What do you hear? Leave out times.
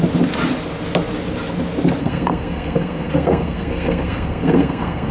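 Small metal parts being handled: a few sharp clicks and duller short knocks as fingers fit tiny hex set screws into the hub of a steel gear on its shaft.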